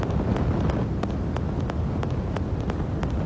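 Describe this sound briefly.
Wind buffeting the microphone: a steady low rumble of wind noise.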